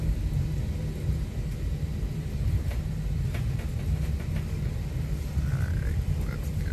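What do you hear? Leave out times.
Airliner cabin noise heard from a passenger seat: a loud, steady low rumble.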